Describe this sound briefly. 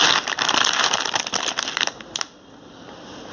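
Plastic food packets crinkling as they are picked up and shuffled, in irregular bursts with sharp crackles.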